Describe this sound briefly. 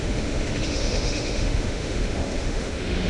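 Bicycle rolling along a path, with a steady low rumble of tyres and wind on a camera mounted on the bike.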